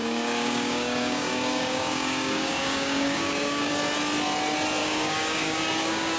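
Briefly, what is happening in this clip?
A short steady beep.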